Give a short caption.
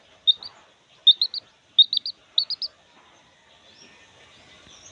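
Six-day-old chicken chick peeping: short, high, upward-sliding peeps, some single and some in quick runs of three to six.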